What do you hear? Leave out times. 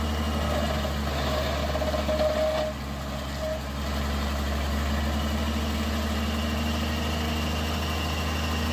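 Heavy vehicle engine working hard.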